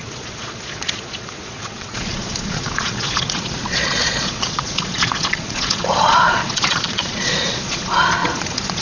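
Hands squishing and smacking a wet spice paste into a large raw catfish, with sharp wet clicks and slaps that grow busier from about one and a half seconds in. Two short calls sound over it, about five and a half and seven and a half seconds in.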